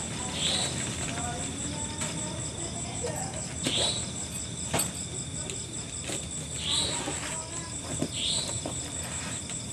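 Night crickets chirping steadily in a high, fast-pulsing trill, with a second short call repeating every second or two. A single sharp click about five seconds in.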